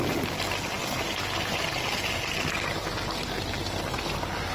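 Chicken, fenugreek and spinach curry sizzling and bubbling in a pan with a steady crackle, as chunks of raw potato are tipped in from a plastic colander. The hiss grows louder from about a second in for a second or two.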